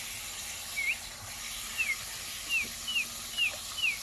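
A young hen giving six short, high peeps, the first rising and the rest sliding downward, a lost call for the rest of the flock. A garden hose runs with a steady hiss of water underneath.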